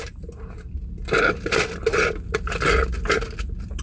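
Ice cubes rattling and clicking in a plastic cup as a drink is sipped through a straw: a quick, uneven run of sharp clicks, with a steadier sucking hiss starting near the end.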